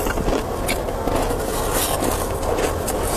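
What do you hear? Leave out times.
Metal spoon scraping thick built-up frost off freezer shelves.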